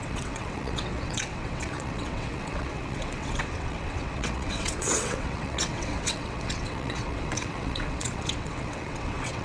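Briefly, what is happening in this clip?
Raw shrimp being peeled by hand and bitten and chewed: scattered sharp clicks and crackles of shell, over a steady low hum.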